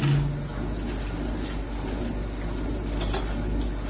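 Wooden kitchen cabinet door knocking shut once, just after the start, with a short low ring, as a cat paws it open and lets it go. After that only a few faint light taps.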